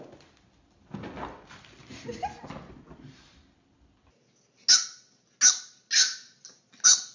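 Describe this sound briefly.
French bulldog puppy yapping.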